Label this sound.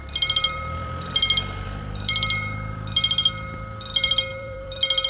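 level-crossing bell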